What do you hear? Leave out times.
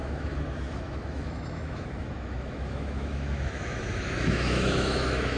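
City street traffic: a steady low rumble of vehicles.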